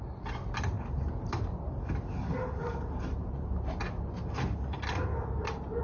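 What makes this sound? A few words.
gate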